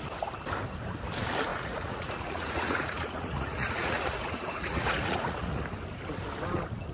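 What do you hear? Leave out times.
Small waves washing onto a sandy lake shore, with wind gusting on the microphone.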